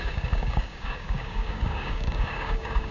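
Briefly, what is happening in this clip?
Kayak paddle strokes splashing through the water, with wind buffeting the microphone and a couple of light knocks.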